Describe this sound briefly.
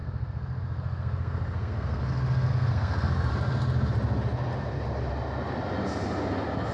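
A Class 67 diesel-electric locomotive (EMD two-stroke V12) approaches and passes at speed.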